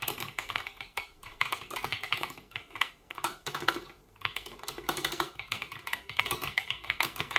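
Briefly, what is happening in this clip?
Continuous fast typing on a GK61 60% mechanical keyboard fitted with Gateron optical Red linear switches.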